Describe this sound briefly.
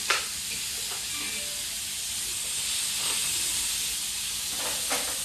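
Persimmon pieces sizzling steadily on a hot ridged grill pan as they are lightly seared, with a few sharp clicks of a metal spatula against the pan.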